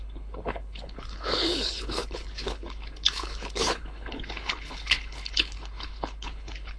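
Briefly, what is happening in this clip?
Close-miked eating of small sausages in sauce.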